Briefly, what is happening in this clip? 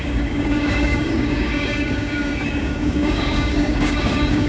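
A train rolling past, its wheels clicking over the rail joints under a steady low drone.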